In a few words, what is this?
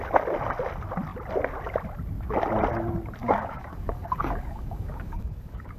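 fish splashing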